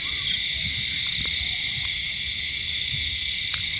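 Night chorus of crickets and other insects in a rice field: a steady high-pitched trilling, with a short louder buzz at the very start and a few faint ticks.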